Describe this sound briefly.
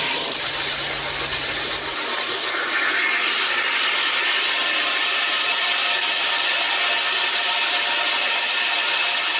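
Shower running.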